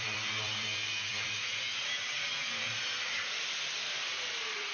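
Angle grinder cutting into a concrete stair, a loud steady grinding hiss. About four seconds in, its whine starts to fall in pitch as the disc winds down.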